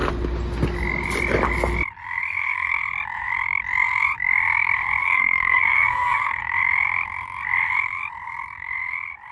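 A few knocks over a low hum, then, from about two seconds in, frogs croaking in quick repeated calls, about two a second, growing fainter near the end.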